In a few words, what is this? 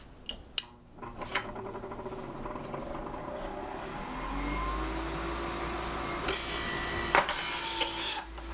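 juicer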